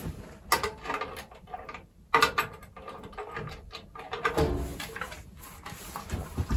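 A corrugated metal hot water bottle being handled and lifted off the top of a wood stove: irregular knocks, clanks and scrapes of metal on metal.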